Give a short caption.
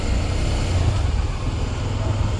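Motorcycle running along the road while being ridden, a steady low rumble.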